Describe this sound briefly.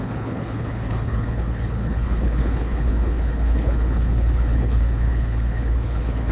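Scania P vacuum tanker truck's diesel engine idling steadily, a low even hum.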